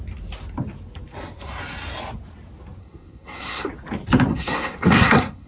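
Rotary cutter drawn through layered fabric on a cutting mat, a rasping stroke about a second in, then louder rubbing and handling noises near the end as the cut pieces are picked up.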